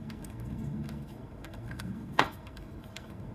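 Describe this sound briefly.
Small scattered clicks and scratches of a metal pick working waxed saddle-stitch thread out of the stitch holes in a small piece of leather.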